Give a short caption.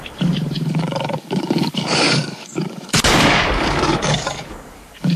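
Lion roaring and growling in loud bouts, each starting abruptly.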